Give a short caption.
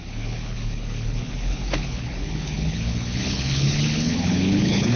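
Ford 2.2-litre four-cylinder turbodiesel, fitted with an F5V billet-wheel turbo, accelerating hard, heard from inside the cabin.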